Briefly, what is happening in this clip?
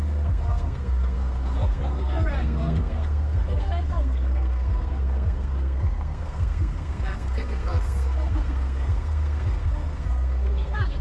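Chatter of a crowd of people waiting in line, several voices overlapping without clear words, over a steady low rumble.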